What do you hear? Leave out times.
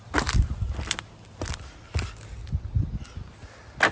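Footsteps and scuffs on an asphalt-shingle roof: irregular sharp clicks and knocks over low, uneven rumble.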